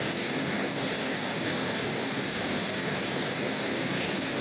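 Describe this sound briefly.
Steady rush of flowing stream water over rocks, an even hiss without breaks.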